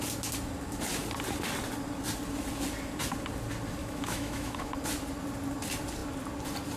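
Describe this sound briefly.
Footsteps crunching through dry leaf litter and brushing through ferns and undergrowth, with irregular sharp cracks of snapping twigs and leaves, over a steady faint hum.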